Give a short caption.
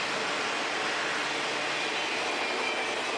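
A loaded freight train of open-top ballast hopper cars rolling past at speed, with a steady noise of steel wheels on rail.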